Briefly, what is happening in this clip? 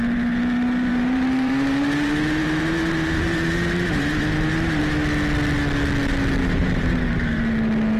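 Sport bike engine running at high revs on track, seen from the rider's seat.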